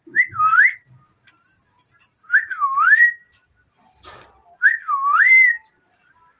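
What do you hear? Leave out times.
Whistling: a short rising note.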